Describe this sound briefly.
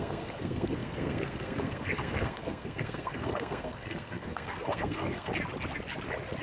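Wind on the microphone and water moving at the shore, with short waterbird calls scattered throughout.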